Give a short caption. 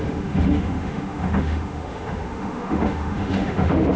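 Ride noise inside a 24-series sleeper coach running at speed.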